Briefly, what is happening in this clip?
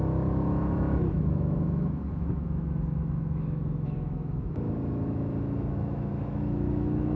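2019 Aston Martin Vantage's twin-turbo V8, heard from the cabin, pulling away and accelerating.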